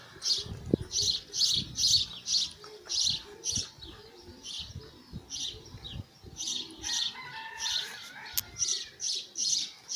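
Domestic racing pigeons cooing softly around the loft, over a small bird chirping steadily at about two to three chirps a second.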